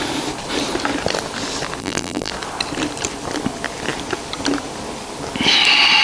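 Water deer giving one hoarse, rough bark lasting about a second near the end, over scattered small crunching footsteps on gravel and debris.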